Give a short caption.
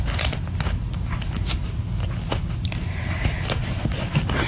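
Handling noise: a scattered handful of sharp, faint clicks and small knocks over a low rumble.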